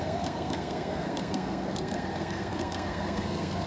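Accucraft County Donegal railcar model and its coach running on 45 mm gauge garden track: light clicks of the wheels over the rail joints, often in close pairs, over a steady low hum.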